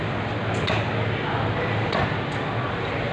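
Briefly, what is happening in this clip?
A heavy cleaver chopping through grouper flesh and bone onto a thick wooden chopping block.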